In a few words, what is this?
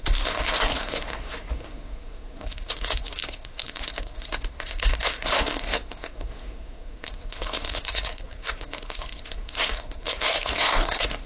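card pack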